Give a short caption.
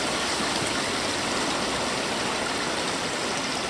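Steady rush of running water from a stream.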